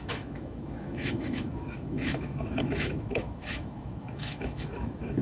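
Kitchen knife scoring and slicing a red onion held in the hand: faint, irregular crisp cuts and scrapes, with one sharper click about three seconds in.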